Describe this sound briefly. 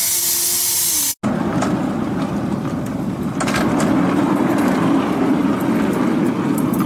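Small electric motor of a homemade model train engine running as the engine rolls along a metal-rod track, with a few sharp clicks.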